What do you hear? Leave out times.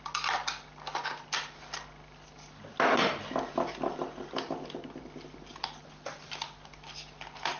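Hard plastic and metal parts of an automatic gear selector assembly clicking and knocking as they are handled and pushed together, in scattered single clicks.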